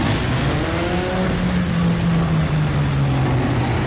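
BMW F650GS motorcycle engine running at low speed through tight turns, its note rising with the throttle and then easing off to a steady lower pitch for the second half.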